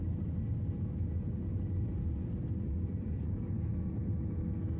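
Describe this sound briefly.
Cabin noise in a Boeing 737-800 rolling slowly along the runway: the steady low rumble of its CFM56-7B turbofans at low thrust and the wheels on the pavement, with a faint steady hum over it. A few light clicks and knocks come through.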